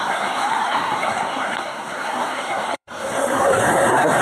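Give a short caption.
Small forest stream splashing over a little waterfall, a steady rush of water.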